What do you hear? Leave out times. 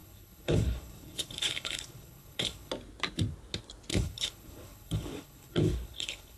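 Chopping blows of a hand tool into a log, as when cutting a notch for the next course of a log wall.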